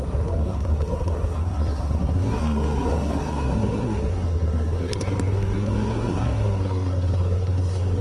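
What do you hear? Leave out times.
Yamaha Super Ténéré parallel-twin engine heard while riding, its note climbing in long rises as the bike accelerates through the gears, over a steady low rumble.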